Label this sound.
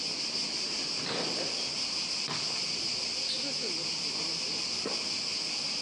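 insects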